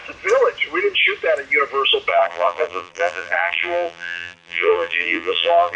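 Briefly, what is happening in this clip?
Speech only: a person talking continuously.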